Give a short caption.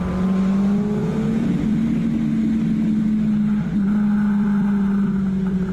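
Motorcycle engine running hard on a track lap.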